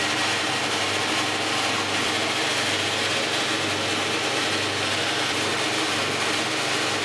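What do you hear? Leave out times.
Dough-kneading machine running steadily, its electric motor humming as the mixing arm turns in the stainless-steel bowl, working gram flour, salt and oil into dough.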